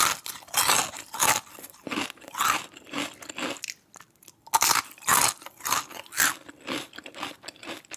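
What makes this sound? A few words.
eating crunchy food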